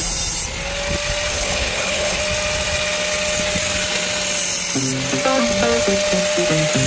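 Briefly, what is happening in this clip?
A high-speed power tool grinding and cutting: a steady motor whine under a rasping hiss.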